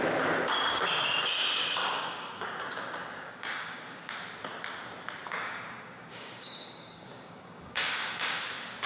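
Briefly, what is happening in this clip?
Table tennis ball clicking sharply off paddles and the table in quick rallies, with short pauses between points.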